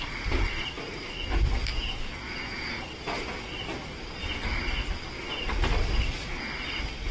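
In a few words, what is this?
insects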